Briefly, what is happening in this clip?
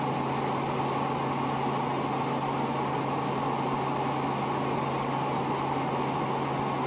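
Robinson R44 Raven helicopter in flight, its engine and rotor making a steady drone inside the cabin.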